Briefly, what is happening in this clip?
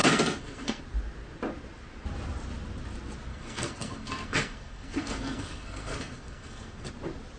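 A long stainless steel brake line being handled and worked into place under the front of a car.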